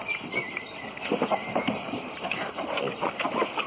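Pigs eating wet mash from a tub: an irregular run of short smacking sounds, with chickens clucking close by.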